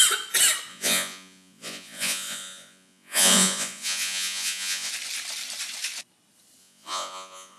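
A woman coughs in several short fits, then a plastic shaker bottle holding pre-workout drink is shaken hard for about two seconds, ending suddenly.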